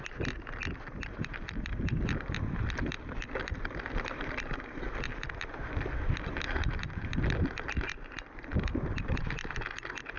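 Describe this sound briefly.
Mountain bike ridden hard over rough trail: a constant clatter of rattles and clicks from the bike as it bounces over the ground, with tyre noise and wind on the microphone.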